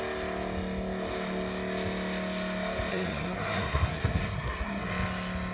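The twin UMS 150cc radial engines of a giant RC DHC-4 Caribou droning steadily in flight, with a few low thumps about three and a half seconds in.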